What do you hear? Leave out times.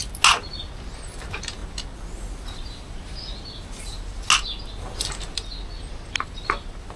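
Hand tools working small electrical wires and crimp connectors: scattered sharp clicks and snaps, a few of them loud.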